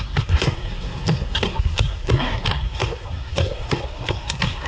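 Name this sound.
knife chopping wood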